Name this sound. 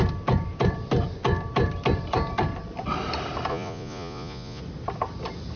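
ratchet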